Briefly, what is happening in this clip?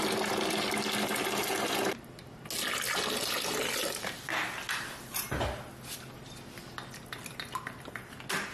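Melamine-foam Magic Eraser rubbing along baseboards and cabinet bases under a gloved hand: a steady scrubbing.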